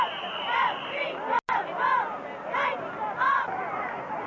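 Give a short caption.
High school football crowd.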